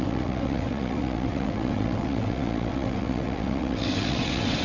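Steady low background hum of the room, with a hiss that sets in abruptly about four seconds in.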